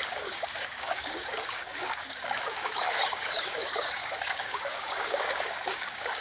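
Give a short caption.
Shallow river running steadily over a stony riffle and around snags, a continuous gurgling and trickling of the water.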